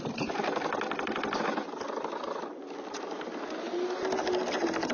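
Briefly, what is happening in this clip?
Ratchet wrench clicking rapidly as it works a brake caliper bolt.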